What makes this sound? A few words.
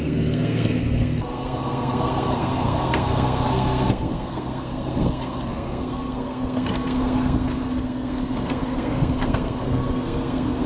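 outboard motor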